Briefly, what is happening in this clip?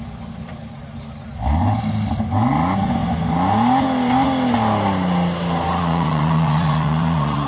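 Modified off-road 4x4's engine revving hard as it strains to climb a steep dirt bank.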